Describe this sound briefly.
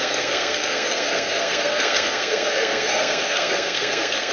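Stationary steam engines running in a shed: a steady mechanical clatter and hiss, with faint voices in the background.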